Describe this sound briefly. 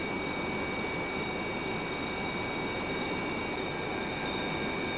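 Helicopter in flight heard from inside the cabin: steady, loud turbine and rotor noise with high, steady whines on top.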